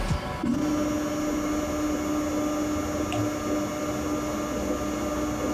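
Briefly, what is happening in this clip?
Drive motor of a motorized force test stand running with a steady whine as it drives a scalpel blade down into a kiwi.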